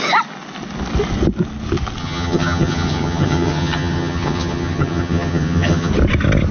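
Chevrolet Silverado pickup truck's engine running as it pulls up and idles close by: a steady low rumble with small knocks. A short rising call sounds right at the start.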